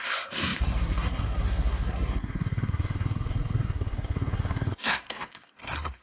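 A four-wheeler's engine runs steadily with a rapid, even pulse for about four seconds as the ATV tows a box trailer. It is framed by shovel strokes: a steel shovel scrapes and tips gravel at the start and again, in several sharp strokes, near the end.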